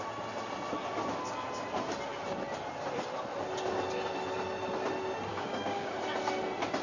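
Passenger train running, heard from inside the carriage: a steady running noise with a faint hum and occasional light clicks from the wheels.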